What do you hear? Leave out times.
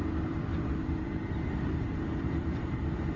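Airliner cabin noise from a window seat: the jet engines' steady drone with a low rumble and a constant hum, while the plane climbs out low over the city after takeoff.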